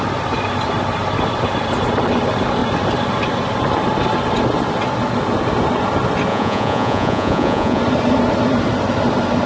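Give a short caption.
Tractor engine running under steady load while the MeriPeat HK-16.5 milled-peat loader's pickup and belt conveyor work, giving a continuous mechanical drone.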